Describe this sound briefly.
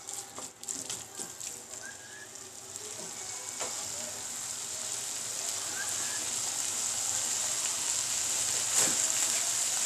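Elephant apple pieces sizzling in oil in a nonstick pan, with a steady hiss.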